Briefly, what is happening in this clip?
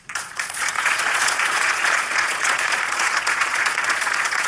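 Audience applauding.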